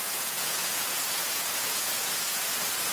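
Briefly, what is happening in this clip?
Steady rushing of falling water, an even hiss with no change in level or pitch.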